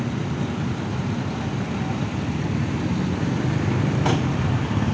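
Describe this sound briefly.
Heavy truck hauling a crane boom on a low-loader drives past.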